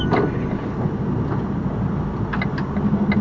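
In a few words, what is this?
truck engine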